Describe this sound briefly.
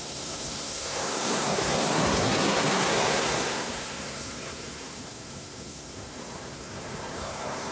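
Small Pacific Ocean waves breaking and washing up a sandy beach.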